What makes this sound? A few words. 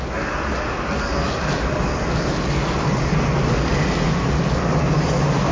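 passenger train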